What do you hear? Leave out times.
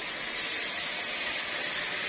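Band sawmill blade cutting lengthwise through a dry teak log: a steady, even hiss of the blade in the wood over the running machine.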